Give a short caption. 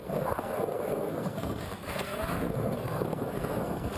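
Skateboard wheels rolling on a mini ramp, a steady rumble that swells and fades as the rider pumps the transitions.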